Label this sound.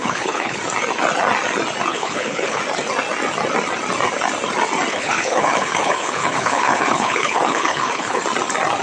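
rain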